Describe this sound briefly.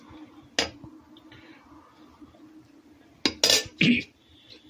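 Metal ladle clinking and knocking against the side of a metal cooking pot as biryani rice is turned.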